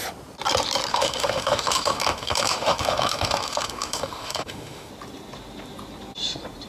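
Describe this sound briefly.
Close-miked eating and drinking sounds.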